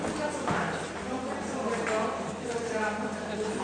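Indistinct speech echoing in a large hall, with a background murmur of other voices in the room and one short knock less than a second in.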